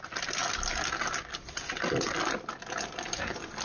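Baking parchment being peeled off a hot sponge sheet: faint, scattered crackling and rustling of the paper as it comes away.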